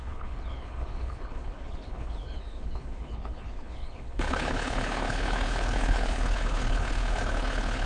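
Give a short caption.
Delivery van engine and tyres on a dirt road with birds chirping.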